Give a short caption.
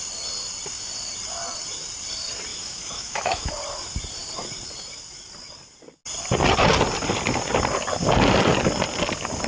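Steady, high-pitched chorus of night insects along a stream.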